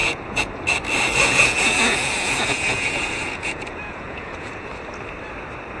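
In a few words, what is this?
fishing reel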